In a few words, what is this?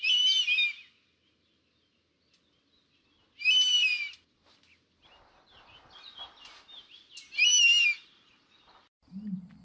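bald eagle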